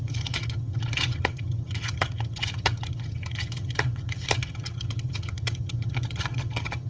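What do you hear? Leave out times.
Clear cellophane sleeve crinkling and crackling as it is handled and pulled open by hand, in many short crisp bursts, over a steady low hum.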